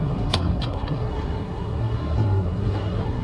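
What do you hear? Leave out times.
Rental bicycle being ridden along a concrete path: wind buffeting the front-mounted camera's microphone over tyre noise, with frequent small clicks and rattles from the bike.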